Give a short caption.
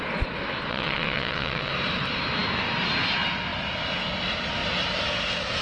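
Boeing 747 freighter's four jet engines, loud and steady as it passes low overhead with its landing gear down on approach to land, a high whine mixed into the roar.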